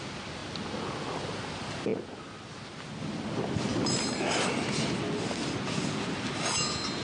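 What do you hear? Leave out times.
Communion vessels being cleaned at the altar after communion: a steady rustling and rubbing.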